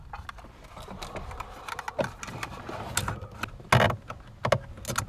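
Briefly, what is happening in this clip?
Irregular plastic clicks, taps and rustling from hands handling the brake controller's wiring plug and loom behind a car's lower dash panel, with a few sharper knocks.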